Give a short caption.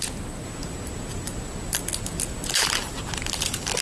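Foil Magic: The Gathering booster pack wrapper being torn open and crinkled, in irregular bursts of crackling with short pauses between them.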